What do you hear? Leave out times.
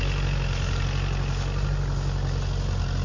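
Kubota MU4501 tractor's four-cylinder diesel engine running steadily under load while pulling a cultivator, a low even drone.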